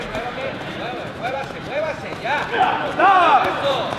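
Several men's voices shouting at a sparring match, short calls over a steady hall din, growing louder and more excited about two and a half seconds in as the fighters close in.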